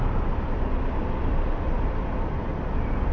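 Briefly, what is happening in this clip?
Car driving in city traffic.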